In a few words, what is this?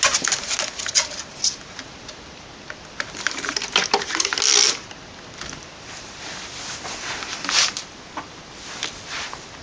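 spray bottle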